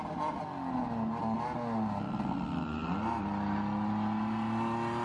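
Pontiac Firebird's engine revving up and down, then held at high revs for about two seconds in the second half. The rear wheels are spinning in the snow and the car is not moving.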